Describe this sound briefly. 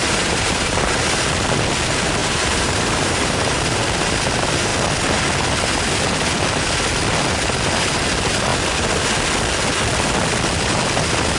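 A military helicopter's turbine engines and rotor running at a hover, heard from inside the cabin at the open side door: a steady, loud rushing noise.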